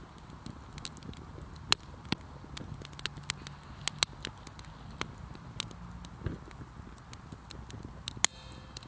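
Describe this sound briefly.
Small wood campfire crackling, with sharp pops at irregular intervals.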